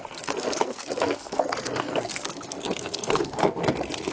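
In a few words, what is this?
toy truck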